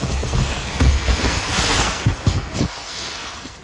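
Handling and rustling noise from a handheld camera moving around a vehicle cab, with a low rumble and several soft knocks in the middle that die down about three seconds in.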